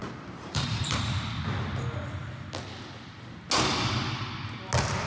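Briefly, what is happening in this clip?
A basketball bouncing on a hardwood gym floor.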